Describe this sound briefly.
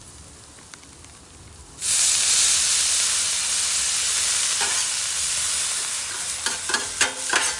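Cubed pumpkin-seed tofu and onions sizzling on a hot flat-top griddle, with two metal spatulas repeatedly striking and scraping the griddle as they chop and toss the food.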